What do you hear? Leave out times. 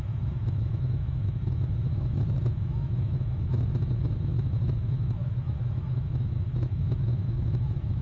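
A steady low rumble of outdoor background noise on the nest camera's microphone, with no clear bird calls.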